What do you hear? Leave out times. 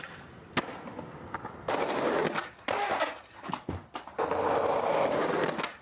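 Skateboards rolling over concrete and pavement, with repeated sharp clacks of boards popping and landing.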